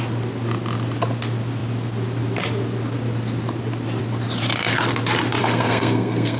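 A page of a hardcover picture book being turned by hand: a soft papery rustle with a few light clicks, starting about two thirds of the way in. Before that, near silence with a couple of faint taps.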